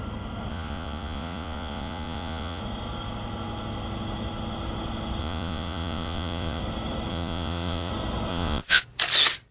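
MaK G1206 diesel-hydraulic locomotive hauling a container train on approach, its engine running steadily and growing louder as it nears. About eight and a half seconds in, the sound cuts off and two loud camera shutter clacks follow.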